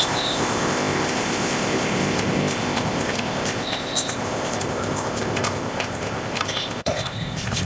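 Steady rushing outdoor noise with indistinct voices of people nearby and a few short high chirps. The sound cuts out for an instant about six and a half seconds in.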